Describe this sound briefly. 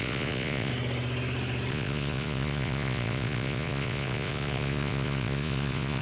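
Mud truck's engine running steadily at low revs, a constant deep drone, as the truck on tractor tires crawls through thick mud.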